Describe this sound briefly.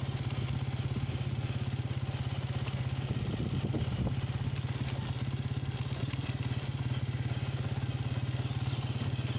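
A small engine running steadily at an even, low pitch, with no revving.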